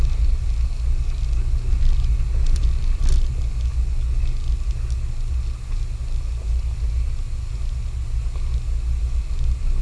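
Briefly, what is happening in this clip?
Low, steady rumble of a 4x4 driving slowly along a rough off-road trail.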